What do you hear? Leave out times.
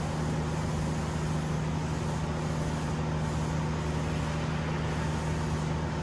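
KiHa 66 diesel railcar engine idling while the train stands at the platform: a steady, even-pitched deep hum that does not change.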